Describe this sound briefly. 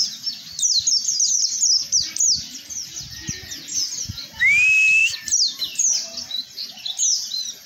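White-eye (pleci) singing a fast, unbroken run of high twittering chirps.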